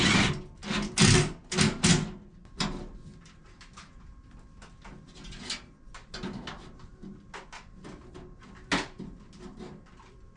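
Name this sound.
impact driver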